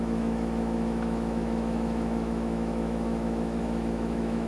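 Steady background hum with several fixed pitches, unchanging throughout.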